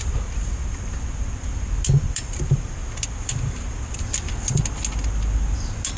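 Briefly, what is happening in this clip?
Ratchet wrench working the bolts of a crankshaft rear oil-seal housing: scattered sharp metallic clicks and clinks, some in short quick runs.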